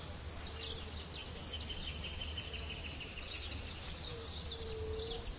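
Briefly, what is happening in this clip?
Outdoor nature ambience: a steady, high-pitched insect trill like crickets, with a few faint bird calls over a low background hum.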